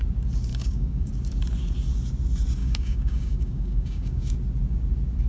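Sheet of origami paper being handled and tucked into a folded pocket: soft rustles and small sharp crinkles, scattered through, over a steady low hum.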